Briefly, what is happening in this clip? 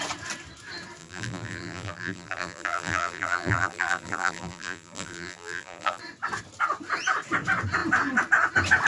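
Farmyard birds calling, chickens among them.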